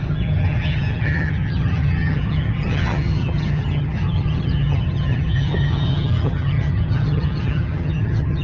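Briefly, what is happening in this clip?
Outdoor ambience: birds chirping and calling at scattered moments over a steady low background rumble.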